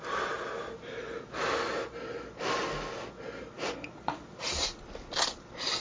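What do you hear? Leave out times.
Close-miked slurping of instant ramen noodles.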